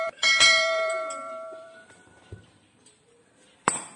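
A set of steel L-shaped hex keys clanging, ringing out twice with a bell-like tone that dies away over about a second and a half. A single sharp knock follows near the end.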